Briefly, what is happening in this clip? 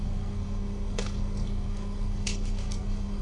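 Utility knife cutting through the seal of a foil-wrapped cardboard card box, heard as a few small clicks and scrapes.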